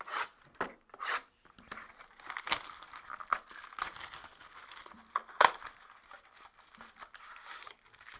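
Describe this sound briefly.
Clear plastic shrink wrap being torn and crumpled off a trading-card box.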